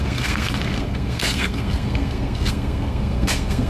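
A cat moving and brushing against the microphone: a few soft rustles and light taps, about four spread through, over a low steady hum.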